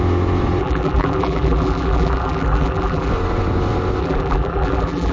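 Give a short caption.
Boat's outboard motor running at a steady pitch while under way, with wind and water noise.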